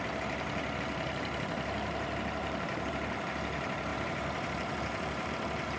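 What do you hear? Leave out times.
Inboard diesel engine of a wooden abra water taxi running steadily under way, a continuous droning hum whose pitch drifts slightly and evenly.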